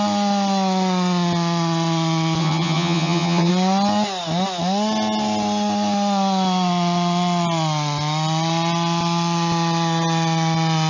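Performance-modified (Bakerized) Stihl 066 two-stroke chainsaw at full throttle, cutting through a large log. The engine note holds high and steady under load; the pitch dips and recovers briefly about four seconds in, and sags a little near eight seconds before climbing again.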